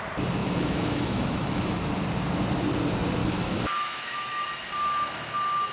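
A vehicle engine running steadily with a low hum for about three and a half seconds. It cuts off abruptly and is followed by a backup alarm beeping at an even pace, about one to two high beeps a second.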